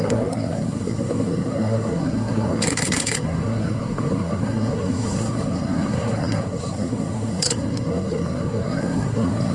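Steady low rumble of Masaya volcano's lava lake churning and degassing in the crater. A faint high chirp repeats about twice a second, with a brief rattle about three seconds in and a click near eight seconds.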